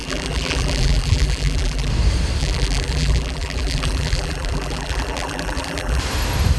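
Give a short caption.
JR Freight EF64 electric locomotive and its long train of container wagons passing close by. A steady hum comes first as the locomotive approaches.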